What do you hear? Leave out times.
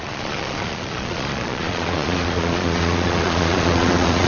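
Toyota 4Runner's V6 engine running with a steady low drone as the truck ploughs through deep muddy floodwater, over the rush and splash of the bow wave it pushes ahead. The water noise grows louder as the truck comes closer.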